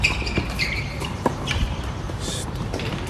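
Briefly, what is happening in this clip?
Tennis rally.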